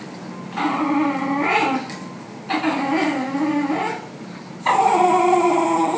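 A basenji whining over a snack in three long, wavering calls about a second and a half each, the last one the loudest.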